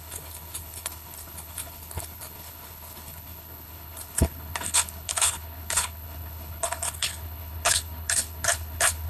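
A knife blade scraping grated garlic off a fine metal rasp grater into a bowl: a run of short, sharp scrapes and clicks, about one or two a second, starting about halfway through. Before that, only a faint steady low hum.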